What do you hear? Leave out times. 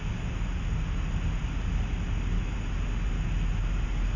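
Steady machine-shop background noise: an even hiss over a low rumble, unchanging throughout.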